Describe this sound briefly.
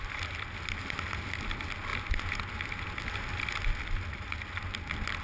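Skis sliding over snow in a steady hiss, with wind rumbling on the microphone and frequent small clicks and knocks.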